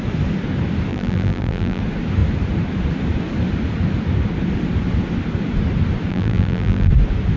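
Wind rumbling on the microphone, a steady low buffeting, with one louder low thump near the end.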